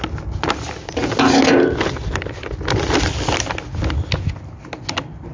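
Plastic candy wrapper crinkling and crackling as it is picked at and pulled open by hand, in irregular clicks with a louder burst about one and a half seconds in. A steady low wind rumble on the microphone underneath.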